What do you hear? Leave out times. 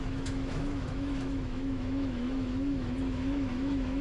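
Super stock diesel 4x4 truck engine running hard under load on a pull.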